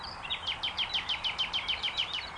Strassengeräusch, Rhein und Vogelstimmen beim Isteiner Klotz